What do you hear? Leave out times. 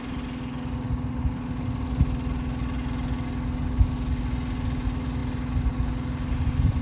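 Steady low hum of idling engines, as from semi trucks parked with their engines running.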